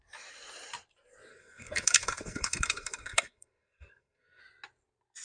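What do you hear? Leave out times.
Hand work on a steel truck frame rail.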